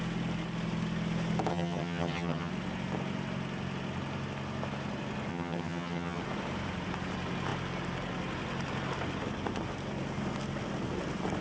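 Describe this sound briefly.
Land Rover Series 109 engine running steadily as the vehicle drives off-road at low speed, with a few sharp knocks along the way.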